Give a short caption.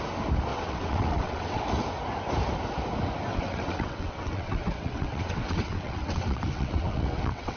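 Passenger train running at speed, heard from inside the carriage: a steady rumble with wheels clattering over the rail joints.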